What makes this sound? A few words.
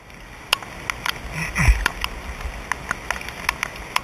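rain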